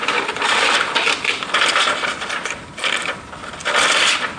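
Scissors snipping through a sheet of paper, with the paper rustling and crinkling as it is handled, in several short uneven spells.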